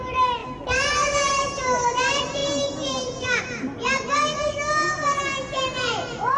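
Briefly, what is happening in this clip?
A young child's high-pitched voice through a microphone, speaking in short phrases with brief pauses.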